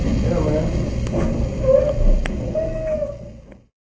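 Men's voices talking quietly in the background, with a few faint clicks, fading out to silence just before the end.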